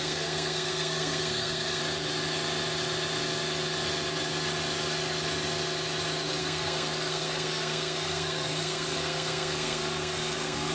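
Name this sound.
band saw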